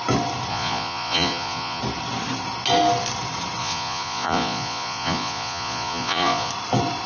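Wooden spoon stirring chopped chorizo, shallots and garlic in a frying pan, knocking against the pan about seven times at uneven intervals, over a faint sizzle as the pan starts to heat.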